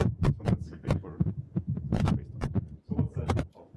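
A man speaking in a lecture, close to the microphone: speech only.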